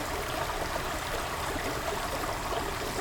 Oigny, France - Seine river
Into the forest, the Seine river is flowing in a very bucolic landscape. A lot of Grey Wagtail are flying and singing. It's a discreet sharp shout, always near the water or over the river.